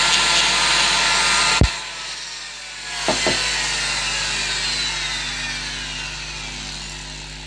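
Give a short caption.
Handheld rotary carving tool whining at high speed as its bit grinds the wood.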